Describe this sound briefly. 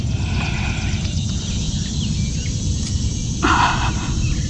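Outdoor ambience: a steady low rumble on the microphone.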